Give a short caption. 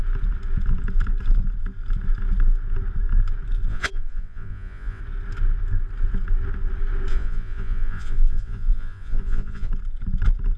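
Downhill mountain bike descent heard from a helmet camera: steady wind buffeting and rumble, with the bike rattling and clattering over rough dirt trail.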